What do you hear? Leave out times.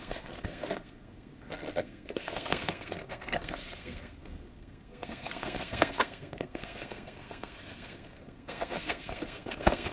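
Cardboard processor box being handled and turned over bubble wrap: rustling and crinkling in four bursts with short pauses, and a few sharp clicks of the box against fingers or plastic.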